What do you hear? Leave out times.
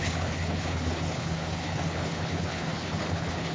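Pickup truck's engine running in a steady low drone as it drives through a shallow river ford, under the constant rush of fast-flowing river water.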